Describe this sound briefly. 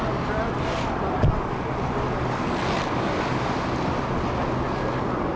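Wind and choppy harbour water on the open deck of a tall ship under way, over the steady low hum of the ship's engine, with indistinct voices in the background.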